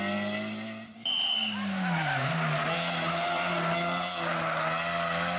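Toyota Yaris rally car engine at high revs through a tarmac hairpin. The revs fall as it brakes into the bend, with a short tyre squeal about a second in, then it holds high revs as it powers out.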